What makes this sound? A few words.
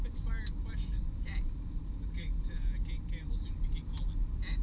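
truck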